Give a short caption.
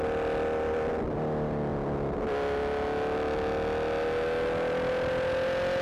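Superbike engine running with wind rush over the microphone.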